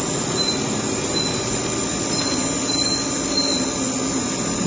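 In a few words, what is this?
hum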